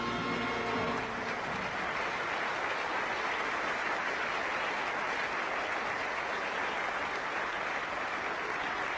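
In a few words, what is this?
applause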